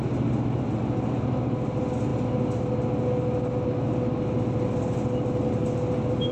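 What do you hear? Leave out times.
Car cruising at highway speed: steady tyre and road noise with an even engine and drivetrain hum.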